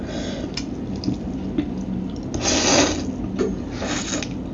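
A person slurping instant noodles: two hissing slurps about a second apart in the second half, with soft clicks and eating noises before them.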